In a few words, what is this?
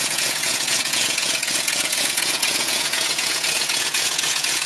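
truck engine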